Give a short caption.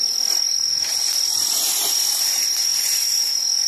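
Insects trilling steadily at one unbroken high pitch.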